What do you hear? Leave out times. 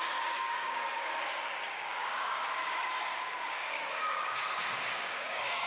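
Volleyball match play in a large echoing sports hall: repeated ball strikes and thuds over continuous shouting and chatter from players and spectators.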